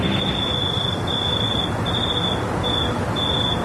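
Outdoor early-morning ambience: a high, steady-pitched insect trill repeating in short pulses about every half second over a soft even hiss.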